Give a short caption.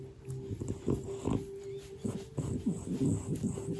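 French Bulldog making irregular short grunts and snuffles while its lips and jowls are rubbed.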